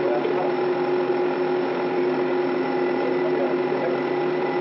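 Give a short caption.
Steady, loud machinery drone with several fixed pitches, holding unchanged throughout.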